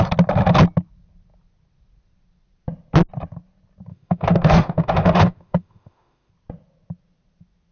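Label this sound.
shotgun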